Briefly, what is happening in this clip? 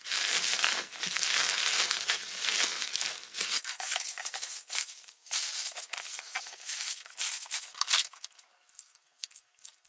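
Packaging being opened by hand: a cardboard box handled and bubble wrap crinkled and pulled away, in irregular bursts of rustling with many sharp clicks and crackles.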